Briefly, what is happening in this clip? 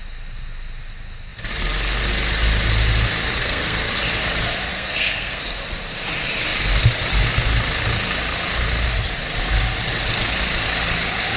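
Go-kart engines running slowly with the karts lined up.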